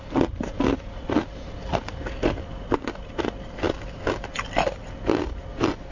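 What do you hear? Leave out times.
Ice cubes dusted with matcha powder being bitten and chewed close to the microphone: a fast, continuous run of sharp cracks and crunches.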